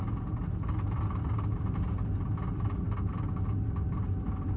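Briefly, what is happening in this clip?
Boeing 777-300ER's GE90 jet engines running at takeoff power, heard from inside the cabin as a loud, steady rumble with a steady whine over it, during the takeoff roll and climb-out.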